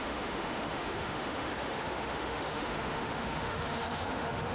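Steady rushing of a shallow river's current flowing over stones, slowly growing a little louder toward the end.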